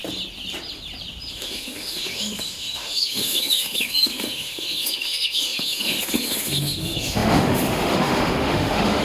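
A floor of hundreds of young chicks peeping, a dense chorus of short high chirps. About seven seconds in, a louder rough rushing noise joins in over the peeping.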